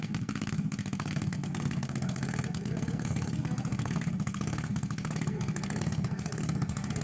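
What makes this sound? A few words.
engine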